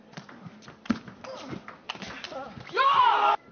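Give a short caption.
Table tennis rallies: the ball clicks sharply off the bats and the table in quick runs of strokes. Four short bursts of shouting and cheering fall between points.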